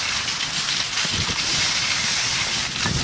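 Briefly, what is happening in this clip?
Wind rushing over a camcorder microphone while skiing downhill, with the steady hiss of skis sliding over snow.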